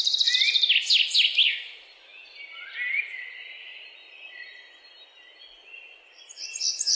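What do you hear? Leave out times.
Birds singing.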